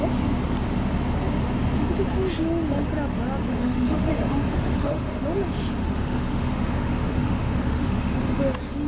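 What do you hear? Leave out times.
Steady low rumble and engine hum heard from inside a moving road vehicle, with traffic noise around it and indistinct voices now and then.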